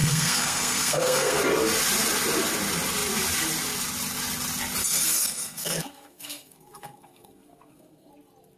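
Metal ladle spreading dosa batter in circles on a hot tawa: a steady sizzling hiss, with louder scrapes of the ladle on the pan about a half and one and a half seconds in and a loud burst of hiss around five seconds. The sound cuts off abruptly about five and a half seconds in, leaving only faint small sounds.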